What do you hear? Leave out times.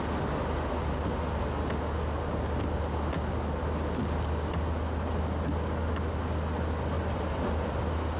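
Car driving, heard from inside the cabin: a steady low engine drone with tyre and road noise, and a few scattered sharp knocks.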